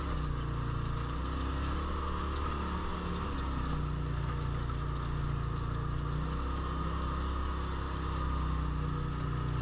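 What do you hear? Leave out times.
Turbocharged Polaris RZR side-by-side engine running steadily under way, its low hum shifting a little in pitch now and then as the throttle changes.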